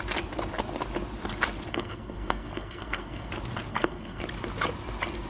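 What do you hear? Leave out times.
Close-miked chewing of boiled shrimp, soft wet mouth clicks and smacks.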